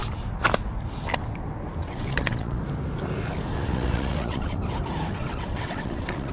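Handling noise of a baitcasting reel being worked over by hand to clear a near-tangle in the line: a few sharp clicks and scrapes in the first couple of seconds, then a steady low rumble.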